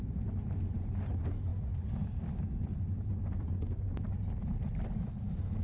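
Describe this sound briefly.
Wind buffeting the microphone of an action camera on a road bicycle at racing speed, mixed with road and tyre noise. It makes a loud, steady low rumble, broken by a few sharp ticks.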